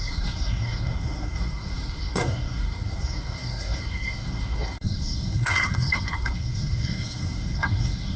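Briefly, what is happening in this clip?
Scattered sharp clinks and knocks of stainless-steel camping coffee gear being handled and set down.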